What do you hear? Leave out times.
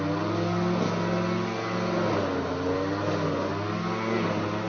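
An engine running.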